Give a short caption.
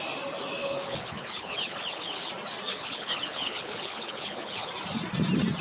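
Birds chirping and twittering throughout.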